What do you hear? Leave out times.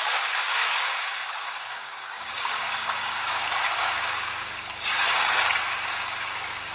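Sea waves washing onto a beach.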